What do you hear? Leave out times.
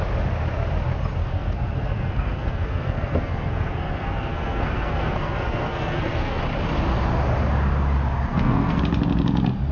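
A truck engine running as it drives along a highway, with steady road noise.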